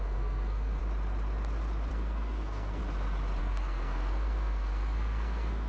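Loaded Scania truck's diesel engine and road noise heard from inside the cab while driving: a steady, deep drone with an even rushing noise over it.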